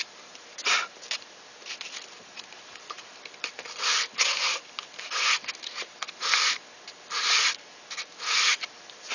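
Hand sanding: sandpaper on a sanding block rubbed over a hacksaw-cut wooden block, about nine separate short rasping strokes with pauses between them, taking down the saw's rough ridges.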